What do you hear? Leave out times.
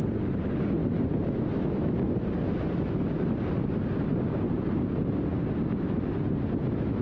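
Steady road noise of a car driving at speed: an even low rumble of tyres on the road surface and engine, with no distinct events.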